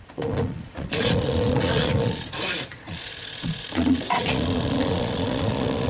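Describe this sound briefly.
Knocks and clunks from handling a twin-tub washing machine's tub, lid and control knobs.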